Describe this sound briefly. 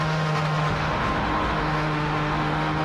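Triumph Daytona 675's inline three-cylinder engine running hard at speed on track.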